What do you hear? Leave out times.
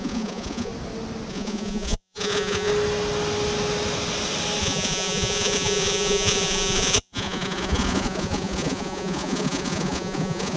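Steady rush of a waterfall and cascading mountain stream, cut into several short stretches by brief dropouts. Through the first two stretches a low hum slowly falls in pitch.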